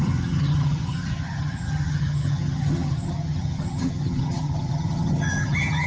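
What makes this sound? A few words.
rooster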